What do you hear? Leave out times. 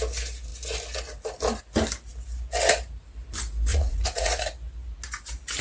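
Paper and a thin clear plastic cup rustling and crinkling in short, irregular scrapes as paper cut-out flowers are handled and pushed into the cup.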